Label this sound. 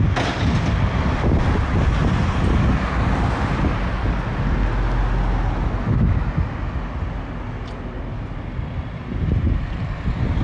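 vehicle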